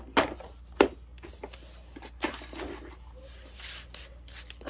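Handling noise: two sharp knocks about half a second apart near the start, then a fainter knock and some rubbing as things are moved about.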